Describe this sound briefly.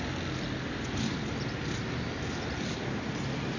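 Steady low rumble of a distant diesel locomotive approaching along the track.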